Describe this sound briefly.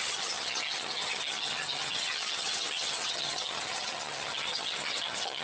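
Raw sweet potato chunks deep-frying in hot oil in a wok: a steady sizzle with dense crackling and popping. The freshly cut, undried pieces are boiling off their moisture in the oil.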